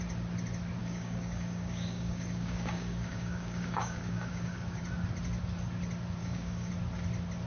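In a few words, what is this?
insects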